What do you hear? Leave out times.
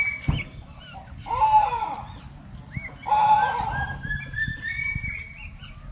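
A flock of lesser whistling ducks calling: repeated shrill whistled notes, some in quick rising runs and some as long falling whistles.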